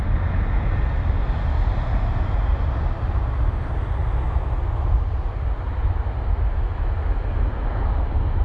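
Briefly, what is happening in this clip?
Airbus A330 jet engines at taxi power: a steady low rumble with a thin whine.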